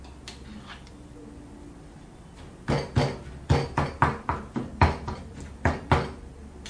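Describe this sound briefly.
Stone pestle pounding ground fish and red curry paste in a granite mortar.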